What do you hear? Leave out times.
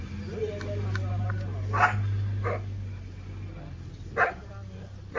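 Cheetah cubs hissing and snarling at a black-backed jackal that is trying to get at their gazelle kill.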